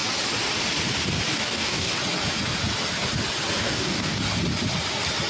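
Waterfall plunging into a rock pool: a steady rushing hiss of falling water.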